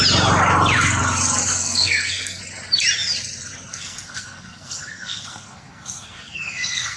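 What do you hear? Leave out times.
Many short, high-pitched chirping calls, each falling in pitch, repeated at irregular intervals.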